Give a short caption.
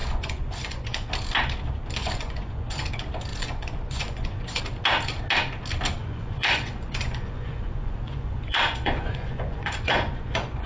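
Hand socket ratchet clicking in short, uneven runs while the bolts holding the new front wheel hub bearing to the steering knuckle are run in, with a few sharper metal clacks from the tool against the hub.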